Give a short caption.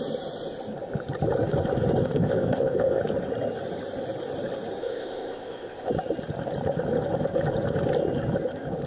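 Underwater water noise heard through a camera housing, a scuba diver's breathing on a regulator.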